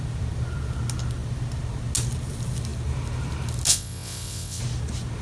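Two sharp clicks about a second and a half apart, with a fainter one near the end, over a steady low hum.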